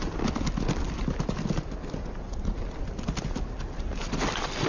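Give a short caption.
Bharal hooves clattering on rock and stony ground as the animals run across a steep cliff.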